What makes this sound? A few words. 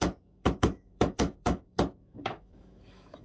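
mallet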